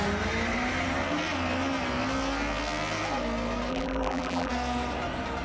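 Drag-racing cars launching off the start line and accelerating hard down the strip, the engine note climbing steadily, dropping at a gear shift about two and a half seconds in, then climbing again.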